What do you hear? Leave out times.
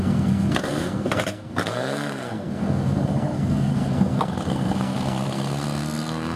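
A pack of short-track stock cars passing in formation, their engines running together steadily at moderate revs.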